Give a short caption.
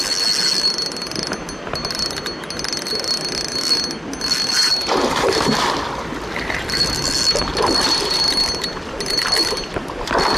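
Spinning reel being cranked against a hooked salmon: a high, thin gear whine from the reel that starts and stops again and again as the handle turns and pauses.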